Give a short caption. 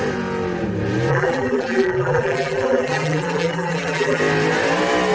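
Drag-race pickup truck engine revving near the starting line.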